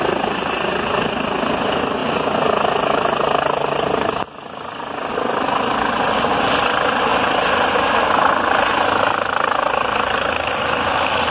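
Helicopter descending to land on a rooftop helipad, its rotor and turbine noise steady and loud. The sound drops away suddenly about four seconds in and comes back within a second.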